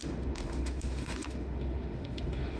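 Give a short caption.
Handling noise.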